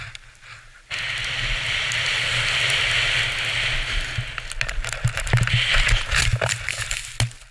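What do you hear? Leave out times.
Snowboard riding through deep powder snow.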